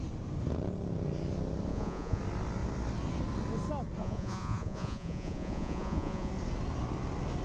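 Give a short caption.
Engines of a group of dirt bikes and the camera rider's machine running along a street under heavy wind rush on the camera.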